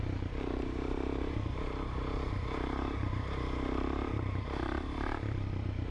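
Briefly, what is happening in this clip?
Suzuki DR-Z400SM single-cylinder four-stroke engine running through an aftermarket FMF PowerCore 4 exhaust while being ridden, loud throughout.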